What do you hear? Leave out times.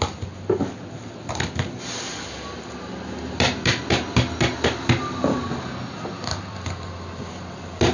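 Hands handling plastic slime tubs and slime on a paper sheet.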